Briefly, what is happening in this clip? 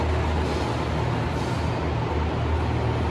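Yufuin no Mori diesel railcar train moving past along the platform. It gives a steady low engine drone over a broad running rumble.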